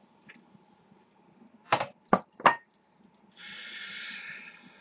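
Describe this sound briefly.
Hot oil sizzling faintly in a frying pan.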